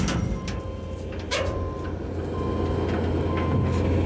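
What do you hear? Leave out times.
Skid steer engine running steadily while its bucket handles a large white pine log on a steel dump trailer.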